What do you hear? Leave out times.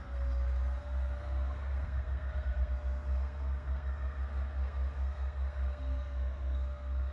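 A distant tractor engine running steadily, with a faint whine that wavers slightly in pitch. Wind rumbles on the microphone throughout and is the loudest sound.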